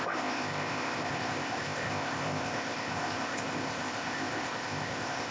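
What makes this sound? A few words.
air bubble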